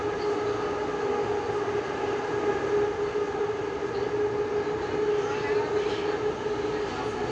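Running noise inside an 81-71 metro car travelling through a tunnel: a steady rumble and rush with a constant whine from the traction drive, easing slightly near the end.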